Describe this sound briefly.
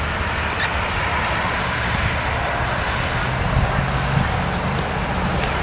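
Outdoor ambience: wind rumbling on the microphone.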